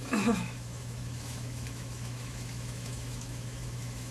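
Tuna sisig sizzling steadily in a frying pan over a constant low hum. A short falling vocal sound is heard about half a second in.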